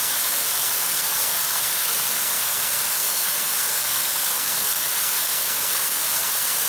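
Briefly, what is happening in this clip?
Small waterfall spilling over a rock ledge into a shallow pool: a steady, unbroken rush of falling water.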